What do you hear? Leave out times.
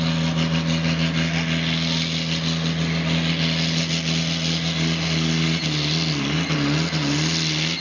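Valmet tractor's diesel engine running at high revs under full load as it pulls the weight-transfer sled.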